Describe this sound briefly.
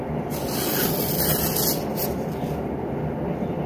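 Adhesive tape being pulled off its roll and torn.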